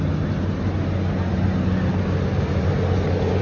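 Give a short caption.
Road traffic: a steady low engine hum.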